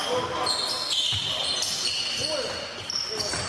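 Basketball game on a hardwood gym court: sneakers squeaking in short high chirps and a basketball bouncing, mixed with players' shouts. It all cuts off suddenly near the end.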